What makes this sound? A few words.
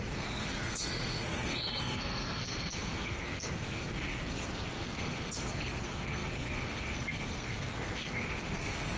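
wolf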